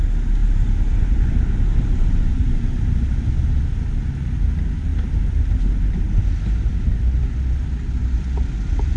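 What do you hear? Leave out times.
Wind buffeting the microphone, a heavy, irregular low rumble over faint outdoor background noise.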